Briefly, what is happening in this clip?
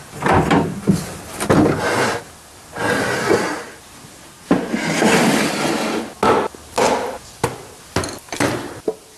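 A run of sharp knocks, taps and scrapes of wood and hand tools, including a metal paint can being pried open.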